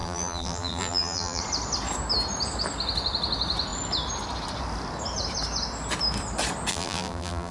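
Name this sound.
bird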